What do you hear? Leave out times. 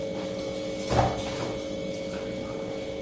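Steady low electrical hum of the room.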